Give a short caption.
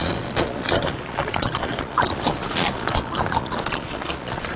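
Close-miked mouth sounds of chewing raw beef slices dipped in chili sauce: irregular wet smacks and clicks throughout.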